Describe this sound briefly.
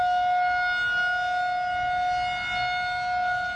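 Federal Signal 2001-SRN rotating electromechanical warning siren sounding a steady alert tone at a constant pitch for a test, swelling and fading slightly in loudness as the horn turns.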